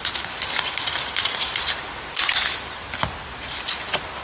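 Trading cards being handled by hand: soft rustling and sliding of card stock, broken by a few sharp little clicks, the loudest a pair about two and a half seconds in.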